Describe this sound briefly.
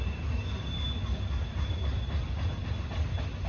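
A Norfolk Southern coal train passing.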